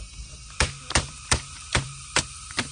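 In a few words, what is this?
machete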